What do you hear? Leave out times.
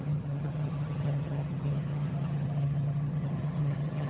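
Two Class 68 diesel-electric locomotives, each with a Caterpillar V16 engine, running through the station at the head of a nuclear flask train, with the flask wagons' wheels rolling past.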